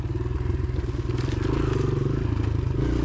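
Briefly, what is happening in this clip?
Kawasaki KLX dirt bike's single-cylinder four-stroke engine running as it is ridden, its pitch rising and falling with the throttle.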